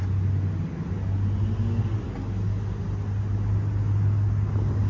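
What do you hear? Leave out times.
A motor engine running steadily with a low hum, shifting slightly in pitch now and then.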